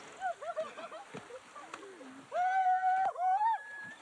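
Several people shouting and whooping as they wade into a river, with water splashing around them. One long, high yell about two and a half seconds in is the loudest sound.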